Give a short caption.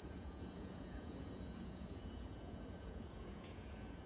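Steady, high-pitched chorus of forest insects.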